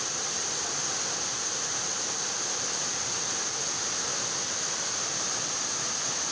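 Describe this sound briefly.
Waterfall pouring down a rock face into a pool: a loud, steady rush of falling and splashing water.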